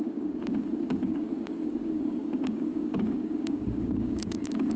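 Distant fireworks display: a steady low rumble with sharp cracks about once a second, and a burst of crackling with low thumps near the end.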